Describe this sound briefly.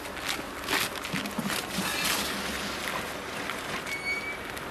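Knocks, clicks and rustling from buckets and a sack of dry mortar being handled.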